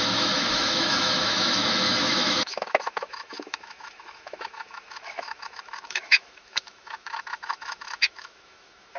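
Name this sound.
kitchen tap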